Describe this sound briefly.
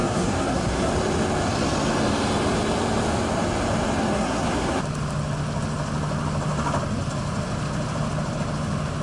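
Claas combine harvester running.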